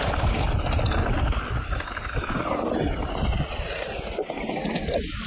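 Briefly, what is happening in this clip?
Wind buffeting the microphone and tyre and frame rumble from an e-mountain bike riding down a dirt forest trail, with small knocks and rattles from the bumps.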